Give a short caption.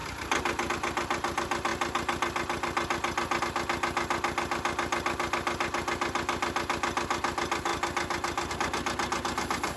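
Aerosol lubricant spray hissing in three short bursts onto the mower deck. After a quieter low hum.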